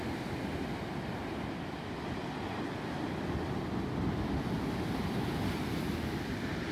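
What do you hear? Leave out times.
Sea surf breaking on a rocky shoreline: a continuous rushing wash that swells and eases as each wave comes in, with some wind on the microphone.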